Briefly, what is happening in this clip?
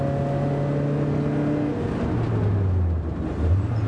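Porsche 924 race car's four-cylinder engine heard from inside the cabin while lapping a circuit under hard throttle. Its pitch holds and climbs.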